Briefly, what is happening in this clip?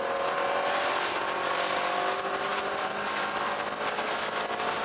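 Suzuki Swift Sport's four-cylinder engine running on track.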